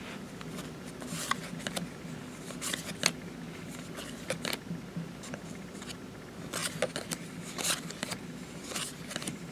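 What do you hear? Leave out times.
Glossy Topps baseball cards being flipped through by hand, card slid over card: faint, irregular soft swishes and clicks.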